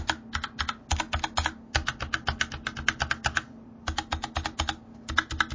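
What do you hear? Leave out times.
Stabilized keys of a Glorious GMMK Compact 60% mechanical keyboard with Gateron Brown switches being pressed rapidly over and over in several runs with short pauses, each press giving a sharp clack: a stabilizer sound test.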